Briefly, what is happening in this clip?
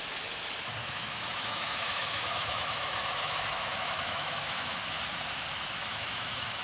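00 gauge model trains running on the track: a steady whirring rumble of small wheels and motors.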